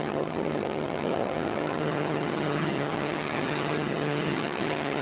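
Boeing 737 airliner's jet engines running loud as it rolls out down the runway after landing: a steady rushing noise, with a low steady hum coming in about halfway through.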